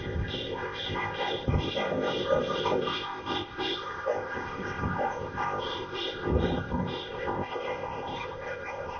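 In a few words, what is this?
car horn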